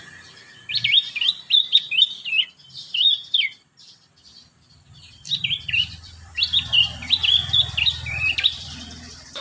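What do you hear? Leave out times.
Prenjak (prinia) birds chirping.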